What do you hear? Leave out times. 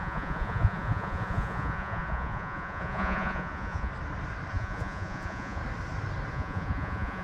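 Steady road and engine noise heard inside a car's cabin while driving at highway speed.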